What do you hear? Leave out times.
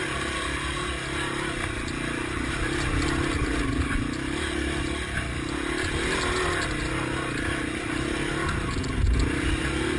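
Yamaha TW200's single-cylinder four-stroke engine running at low speed, its pitch wavering up and down with the throttle, with a few knocks as the bike bounces over rock ledges.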